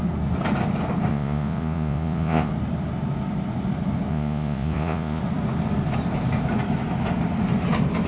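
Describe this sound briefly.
Tata Hitachi hydraulic excavator's diesel engine running steadily under digging load, with scattered sharp knocks and scrapes as the bucket works through soil and rock.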